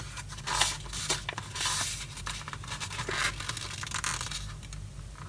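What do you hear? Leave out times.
A sheet of paper being folded and creased by hand on a cardboard surface: irregular rustling and scraping, with a few sharper snaps as creases are pressed flat, over a steady low hum.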